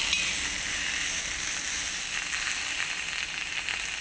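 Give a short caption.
Food frying on a hot griddle, a steady sizzle.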